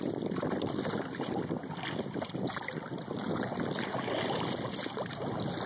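Wind buffeting the microphone in a steady, crackly rush, with water lapping at a kayak.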